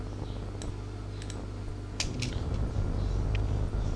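Steady low hum of a computer recording setup, with a few faint mouse clicks scattered through it.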